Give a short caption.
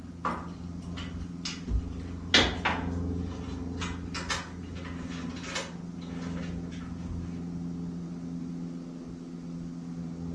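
Irregular metal clanks and knocks of clamps and hand tools against a steel truck frame and crossmember while the crossmember is clamped in place.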